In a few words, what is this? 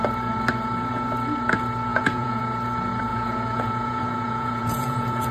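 meat grinder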